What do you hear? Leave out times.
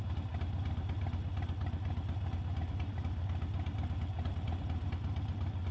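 Harley-Davidson motorcycle's V-twin engine running steadily, a constant low rumble with no revving or change in speed.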